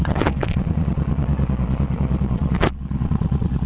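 Yamaha MT-07 parallel-twin engine with an aftermarket Arashi exhaust running at low revs while riding at low speed. A sharp click about three seconds in, with the engine sound dipping briefly.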